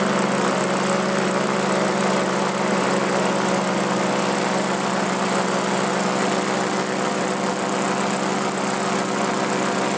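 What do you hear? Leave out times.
Paramotor engine and propeller running steadily at cruise power in flight, heard from the pilot's position close to the engine. The drone holds an even pitch.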